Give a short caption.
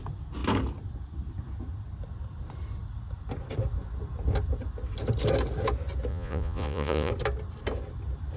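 Handling noise from wiring work: wires, plastic plug connectors and terminal connectors being moved and pressed together, giving scattered clicks and rustles.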